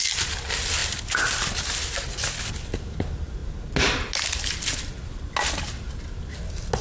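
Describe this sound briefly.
A hatchet chopping and splitting short wooden rounds into thin pieces of kindling. It gives sharp strikes at irregular intervals throughout, with the crack and splintering of wood as it splits.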